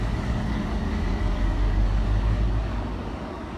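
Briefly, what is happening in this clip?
British Rail Class 60 diesel locomotive 60024 running light engine past at low speed, its eight-cylinder Mirrlees diesel engine throbbing.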